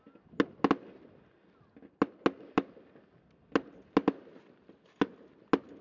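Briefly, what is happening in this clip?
Fireworks display going off: dozens of sharp bangs at irregular intervals, some in quick clusters, with a lower rumbling haze between them.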